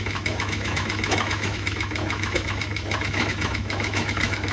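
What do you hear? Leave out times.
Treadle spinning wheel running steadily while plying yarn, the wheel and bobbin turning with a fine ticking rhythm over a steady low hum.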